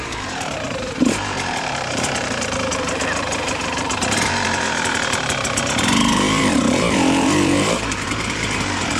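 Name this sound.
dirt bike engine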